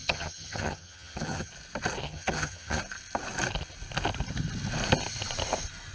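Underwater handling noise: irregular clicks and knocks, several a second, as a scuba diver's gloved hand and camera move against a submerged sign, over a low rumbling background. The clicks thin out near the end.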